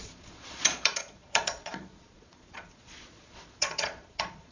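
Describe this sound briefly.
Irregular light clicks and taps of a small spanner working the saddle clamp nuts on an exercise bike as they are tightened, some coming in quick pairs.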